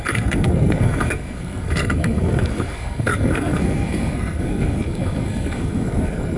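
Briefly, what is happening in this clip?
Wind buffeting the microphone of a bow-mounted action camera and choppy water slapping the hull of a small open-bow motorboat under way, a low uneven rumble broken by scattered sharp ticks.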